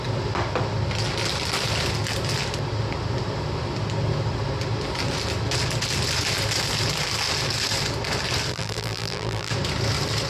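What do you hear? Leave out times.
Cooking sounds at a gas hob over a steady low hum. Salt goes into a saucepan of boiling water with a few light clicks of the spoon, and dry macaroni is poured in from its bag in several short rattling rushes.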